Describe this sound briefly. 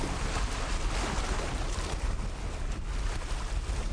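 Strong wind buffeting the microphone.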